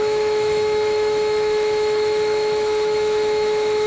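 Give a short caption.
Steady high-pitched whine of a radio-controlled L-39 Albatros model jet's power unit in flight, heard from a camera on the airframe, over a rush of passing air. The pitch steps down slightly a few times.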